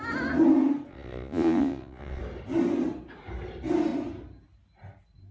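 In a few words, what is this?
tiger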